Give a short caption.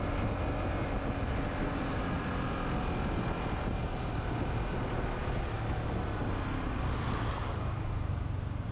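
Yamaha M-Slaz motorcycle's single-cylinder engine running steadily under way, with wind and road noise on the action camera's microphone.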